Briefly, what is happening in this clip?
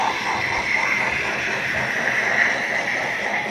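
Sound decoder (ESU LokSound 5 micro) playing a class 01 steam locomotive's running sound through a small speaker in the H0 model's boiler: a quick, even beat of steam chuffs synchronised to the two cylinders.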